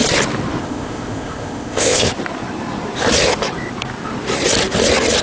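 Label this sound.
rustling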